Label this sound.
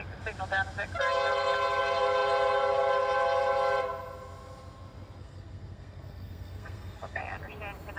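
train horn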